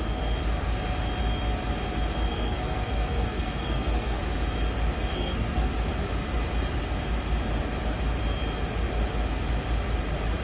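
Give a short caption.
Fire engine diesel engines running steadily at a fire scene, a continuous mechanical drone.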